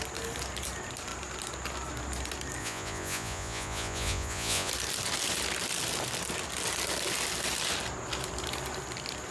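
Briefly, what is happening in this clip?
Clear plastic wrapping crinkling and rustling in spells as hands handle and open it, with two sharp taps along the way.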